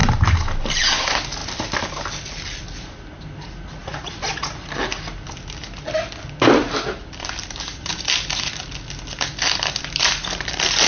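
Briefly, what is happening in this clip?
Trading-card pack wrappers being torn open and crinkled.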